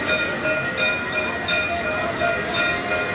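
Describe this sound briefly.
Temple aarti bells clanging.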